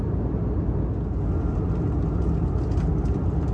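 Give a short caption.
Steady cabin roar of an Airbus A321neo in flight, airflow and engine noise heard from a window seat, strongest in the low end.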